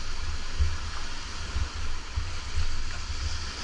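Surf washing in over the sand at the water's edge, a steady hiss, with wind buffeting the microphone in uneven low gusts.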